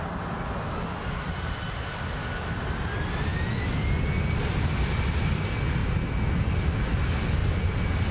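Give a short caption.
Airbus A319-112's CFM56 turbofan engines spooling up for the takeoff roll.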